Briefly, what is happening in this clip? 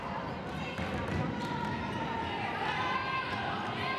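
A basketball bouncing on a hardwood gym floor, with shouting voices echoing through a large gym.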